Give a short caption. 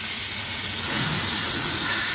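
Arc welding torches of an automatic seam welding machine welding steel rods, a loud steady hissing crackle.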